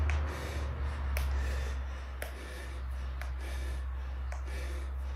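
A man breathing hard through an exercise set of flutter kicks, with a sharp faint click about once a second over a steady low hum.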